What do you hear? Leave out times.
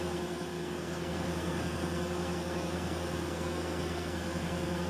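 CNC micro milling machine cutting: a steady high hiss from the spindle and tool at work.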